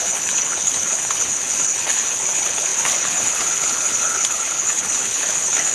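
Rainforest insect chorus: a steady, high-pitched drone. Scattered light clicks and snaps sound over it, and a faint short tone comes about three and a half seconds in.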